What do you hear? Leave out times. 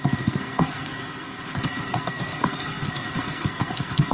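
Typing on a computer keyboard: a few separate clicks.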